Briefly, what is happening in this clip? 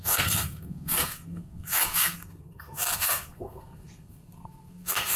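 Kitchen knife slicing through tomatoes and onto a plastic cutting board.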